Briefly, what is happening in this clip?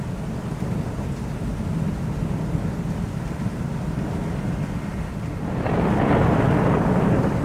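Thunder rolling over steady rain.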